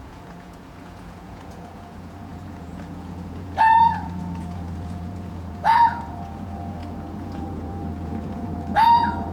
London Borough of Lewisham, Greater London, UK - Close Fox in the rain under the Flightpath
By the edge of Hither Green Cemetery on a rainy evening this young fox is disturbed by my presence. A man in the next garden had swept an area and left some food but the fox had to go past me to get to it. He was not happy. The flight path into Heathrow Airport is quite low here. Planes are constantly overhead with few gaps between.